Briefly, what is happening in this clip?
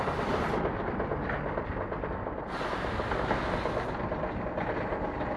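Muller Martini DS 240 three-knife book trimmer running: a steady mechanical clatter and hum.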